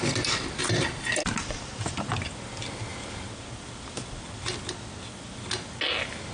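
Scattered light clicks and taps of small parts being handled and set onto a wooden base, with a few sharper ticks about half a second in and again later.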